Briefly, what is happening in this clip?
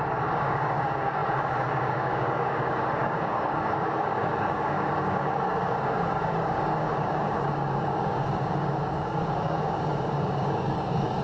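Aerotow launch heard from inside a glider cockpit: the tow plane's engine at full power ahead.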